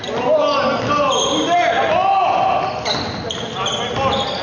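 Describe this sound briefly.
Basketball dribbled on a hardwood gym floor, with scattered players' shouts echoing in a large gymnasium.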